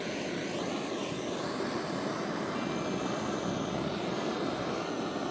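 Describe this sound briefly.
Handheld gas torch: a click, a few short sputtering bursts.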